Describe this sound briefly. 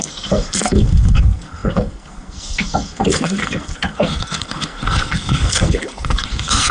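Small waves lapping and sloshing against the hull of a flats skiff, with scattered light knocks and clicks.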